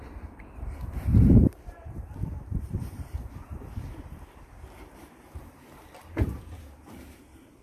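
Handling noise and footsteps as a handheld camera is carried up a path and through a front door, with a loud low rumble about one and a half seconds in and a short sharp knock about six and a half seconds in.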